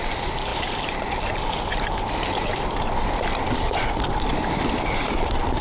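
Wind buffeting the microphone, with dogs' paws scuffing and rustling through dry leaves and grass in scattered short crackles.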